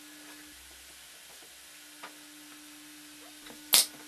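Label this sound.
wood knock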